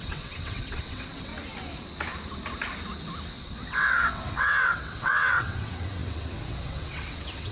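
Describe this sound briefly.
A crow cawing.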